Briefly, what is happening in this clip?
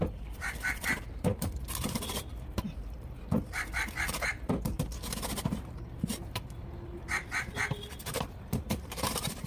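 Steel meat cleaver chopping a striped snakehead fish into steaks on a wooden block: irregular heavy chops, several in quick pairs, with pauses between.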